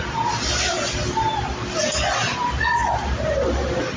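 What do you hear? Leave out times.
Chess pieces set down on the board.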